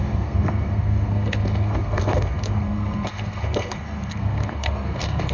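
Scattered metallic clinks and rattles of hoist and engine hardware as the engine is worked down into the engine bay, with one sharper clank about two seconds in, over a steady low hum.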